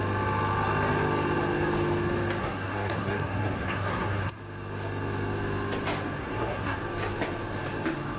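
Steady machine hum with a few scattered footsteps on tiled stairs. The hum drops abruptly in level about halfway through and carries on more quietly.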